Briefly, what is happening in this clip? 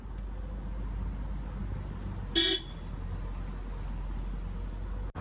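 Suzuki Jimny driving on a winding mountain road: steady low engine and road rumble.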